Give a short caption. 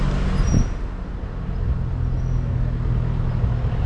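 Car engine running at low revs close by, a steady low hum.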